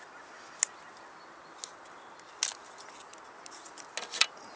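A few light, sharp clicks and ticks from small fishing tackle being handled while a carp rig is tied, the loudest a short cluster near the end, over a faint steady outdoor hiss.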